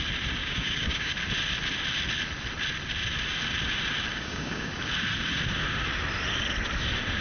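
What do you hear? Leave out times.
Wind buffeting the microphone and water rushing past the hull of a small motorboat under way.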